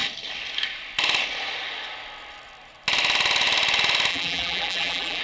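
Machine guns firing full-auto: a couple of single shots and a short burst, then a long rapid burst of nearly two seconds. Each one trails off in a long echo across the range.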